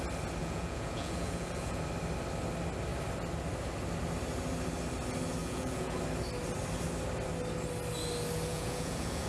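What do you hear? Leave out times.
Hydraulic pump of a radio-controlled excavator running steadily as it digs, a constant whine whose pitch wavers a little as the boom and bucket move.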